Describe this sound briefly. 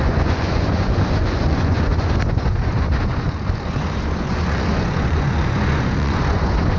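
Rental go-kart engine running hard at racing speed, heard from the driver's seat.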